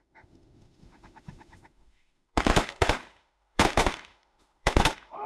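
A run of evenly spaced duck quacks, then several loud shotgun blasts in quick succession from about two and a half seconds in as the hunters fire on incoming ducks. Excited voices start near the end.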